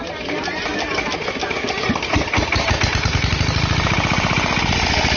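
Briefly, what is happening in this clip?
A small engine.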